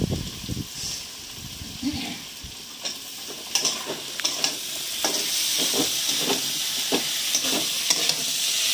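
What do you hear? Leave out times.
Brinjal pieces going into a metal kadai of frying onion, tomato and dried fish, stirred with a metal spatula that scrapes and taps on the pan.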